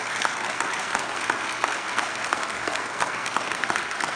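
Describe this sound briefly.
A roomful of people applauding, a steady, even clapping that goes on without a break.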